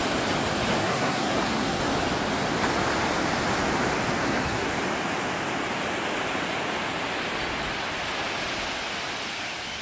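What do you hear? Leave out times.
Ocean surf breaking and washing up on a sandy beach.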